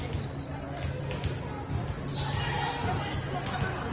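A volleyball thudding on a hardwood gym floor several times at irregular intervals, over indistinct voices in a large echoing gymnasium.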